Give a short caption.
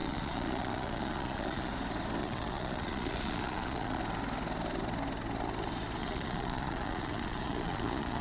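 Helicopter running on the ground ahead of take-off: turbine engines holding a steady high whine over the fast, even beat of the turning main rotor, unchanging in level.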